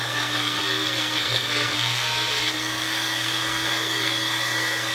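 Magic Bullet personal blender motor running steadily under hand pressure, its blades chopping green pepper, celery and onion in the cup. The sound shifts slightly about halfway through.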